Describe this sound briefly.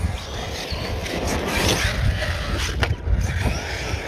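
RC car's brushless Surpass Hobby motor whining as the car drives and accelerates.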